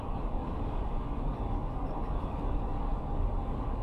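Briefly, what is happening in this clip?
Steady road, tyre and engine noise heard inside a car's cabin at highway speed, about 120 km/h.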